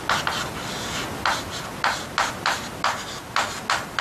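Chalk writing on a chalkboard: a string of short, sharp taps and scratches, one for each stroke of handwriting, about a dozen of them, with a pause of about a second near the start.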